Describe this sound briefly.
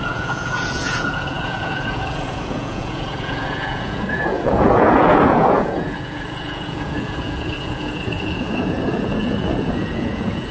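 Motorcycle riding steadily along an open road.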